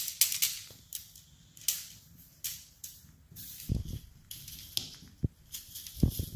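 Repeated crinkling swishes of a tinsel-streamer wand toy being waved and swept over the floor, with a few thumps as a kitten pounces and lands, about four seconds in and twice more near the end.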